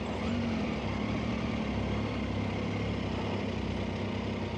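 Motorcycle engine running steadily at low revs in slow traffic, heard from the rider's seat.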